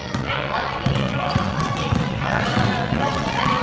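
A basketball dribbled on an indoor court floor, bouncing repeatedly, with children's voices and calls over it.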